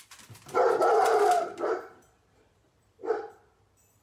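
Small dog barking: one long, drawn-out bark starting about a second in, then a short second bark near the end.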